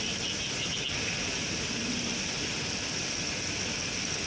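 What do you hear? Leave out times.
Steady high-pitched insect chorus.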